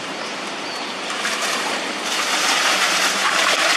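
Steady outdoor noise with a crackling rustle that builds over the last two seconds and is loudest near the end.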